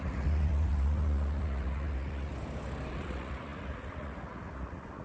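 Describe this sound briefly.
Motor vehicle engines running in the open with wind buffeting the microphone.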